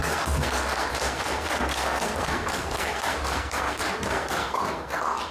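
Hands clapping in applause, a brisk, even run of claps at about six a second that thins out near the end.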